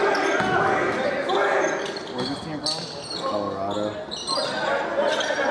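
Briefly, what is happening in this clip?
Basketball dribbled and bouncing on a hardwood gym floor during play, under steady talk from nearby spectators, in the reverberant space of a large gymnasium.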